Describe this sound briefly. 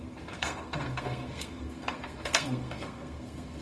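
Light metal clinks and knocks from the steel trays and uprights of an IKEA RÅSKOG cart being handled during assembly, a few scattered taps.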